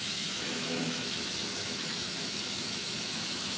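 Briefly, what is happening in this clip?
Electric ratchet running out a truck's 15 mm hub bearing bolts: a steady, loud hiss.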